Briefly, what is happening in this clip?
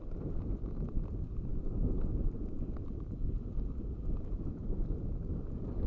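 Mountain bike riding down a rough dirt singletrack, heard through a helmet-mounted camera. A loud, continuous low rumble of jolts and knocks as the camera bounces on the helmet, with a few sharper clicks.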